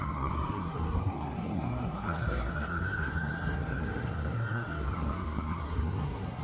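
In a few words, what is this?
siren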